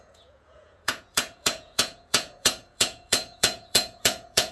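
A hammer tapping the brake pad retaining pin out of a motorcycle's rear brake caliper: one tap, a pause of about a second, then a steady run of sharp taps, about three a second.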